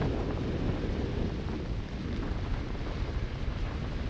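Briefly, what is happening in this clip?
Wind rushing over the camera microphone of a skydiver descending under an open parachute canopy.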